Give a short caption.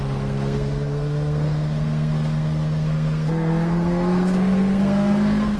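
Onboard sound of a historic Lotus Type 25 racing car's engine running loudly on track.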